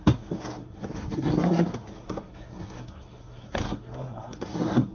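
Corrugated cardboard boxes being handled: a few sharp knocks and scrapes about half a second in and again in the last two seconds, over a faint steady low hum.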